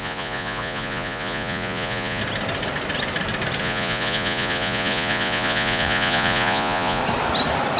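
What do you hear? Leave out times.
Miniature live-steam model of the NSWGR Standard Goods Class locomotive 5108, running with its train on a ground-level track with a quick, even beat. It grows steadily louder as it draws near.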